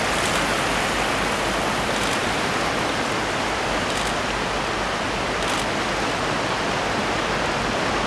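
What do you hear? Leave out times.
Steady rush of sea waves washing and breaking over a rocky shore.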